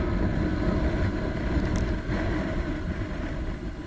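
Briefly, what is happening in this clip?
Motorcycle engine running at a steady road speed, with wind buffeting the bike-mounted camera's microphone.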